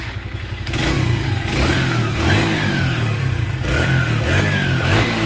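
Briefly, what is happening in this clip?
Freshly rebuilt single-cylinder four-stroke engine of a TVS Metro ES motorcycle, with new piston, rings and clutch plates.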